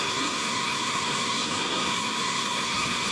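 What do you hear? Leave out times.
E-flite Apprentice S 15e's brushless electric motor and propeller, heard from on board in flight.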